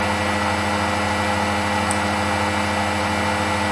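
Steady electrical hum with a constant hiss underneath, unchanging throughout.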